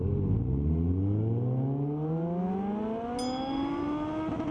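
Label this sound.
motorcycle engine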